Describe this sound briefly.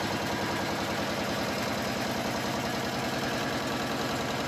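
Devson 25-ton H-frame high-speed power press running continuously while stamping terminal lugs from strip: a rapid, steady clatter of press strokes over the steady hum of the machine's drive.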